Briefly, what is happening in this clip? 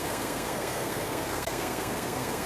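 Fire hose stream spraying water onto a burning boat: a steady rushing of water, with a faint low hum underneath.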